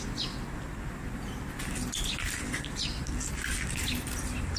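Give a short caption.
BMX bike riding on concrete: tyres rolling over a steady low rumble.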